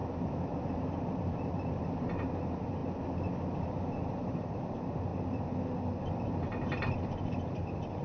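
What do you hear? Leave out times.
Diesel engine of a MAZ Zubr truck crane running steadily on the road, a constant drone mixed with road noise, with a few light clicks or rattles now and then.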